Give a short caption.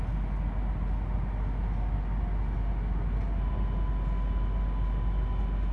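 Cabin noise of an E2 series Shinkansen running at speed.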